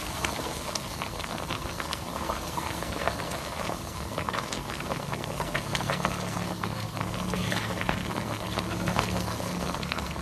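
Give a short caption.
Thick coconut-milk curry simmering in a wide metal pan, bubbling steadily with many small pops and crackles, over a low hum.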